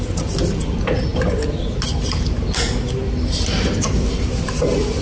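Scattered plastic clicks and rattles as wiring-harness connectors are handled and pushed onto a car's engine computer, the sharpest click about two and a half seconds in.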